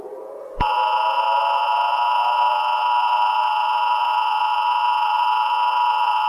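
Emergency Alert System attention signal: the steady two-tone alert beep (853 and 960 Hz sine tones together), starting just under half a second in and holding unchanged. Before it, faint rising glides fade out underneath.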